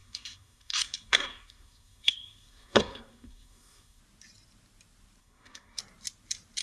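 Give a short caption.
Irregular clicks and rattles of hard plastic GoPro mount parts (the camera's clear housing, pivot arms, thumbscrew and quick-release buckle) being handled and fitted together.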